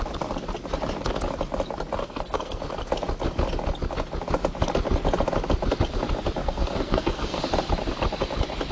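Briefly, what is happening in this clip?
Continuous rough rustling and low rumbling of a handheld camera being carried along at a walk, made of many rapid, irregular knocks and scrapes.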